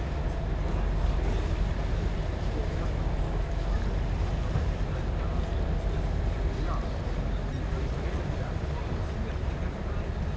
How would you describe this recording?
sitting at the Landwehrkanal, listening to the air, Friday evening. A tourist boat is passing by, sounds from a distance. (SD702, NT1 ORTF)